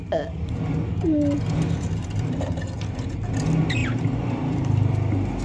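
Caged pet birds, a budgerigar among them, give a few short falling chirps about half a second, one and three and a half seconds in, over a steady low hum.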